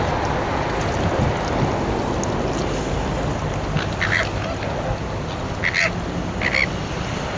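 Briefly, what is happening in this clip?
Greater flamingos calling during their group courtship display.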